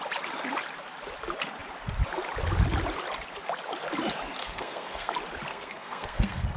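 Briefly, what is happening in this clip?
Fast river current rushing, a steady hiss of moving water.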